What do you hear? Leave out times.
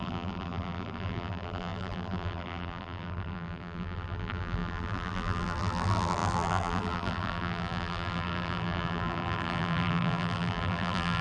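Heavy diesel trucks in a convoy approach and pass on a downhill highway.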